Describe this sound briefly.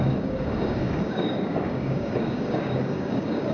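Boston Blue Line subway train at the platform, its steel wheels squealing in thin high tones over a loud steady rumble as it draws in and stops.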